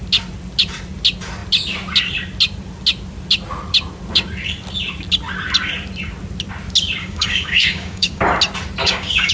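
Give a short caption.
Pet budgerigars chirping and chattering.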